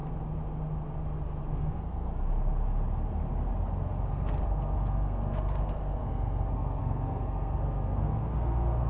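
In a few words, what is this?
bus engine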